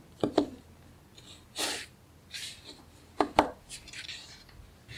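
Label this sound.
magnetic balls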